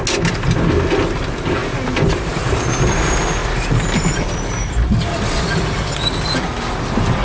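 Off-road truck's engine running under load while branches and brush scrape and drag along the body and windshield, with many scattered knocks and a few short high squeaks about halfway through.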